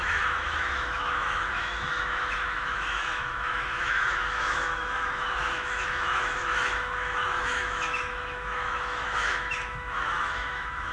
Utena, Lithuania, crows colony
Recorded with ambisonic (ambeo) microphones, so the best listening results will be with headphones.
Utenos rajono savivaldybė, Utenos apskritis, Lietuva, 24 March